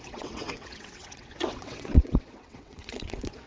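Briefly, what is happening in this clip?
Kayak paddle strokes.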